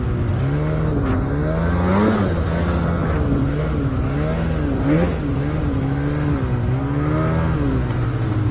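Snowmobile engine revving up and down repeatedly, its pitch rising and falling several times, as the sled rides through deep powder snow.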